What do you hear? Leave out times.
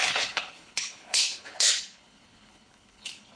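Raw eggs cracked open one after another by tapping them with a table knife.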